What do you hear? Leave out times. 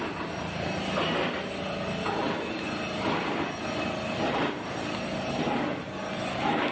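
Plastic film washing and recycling line running.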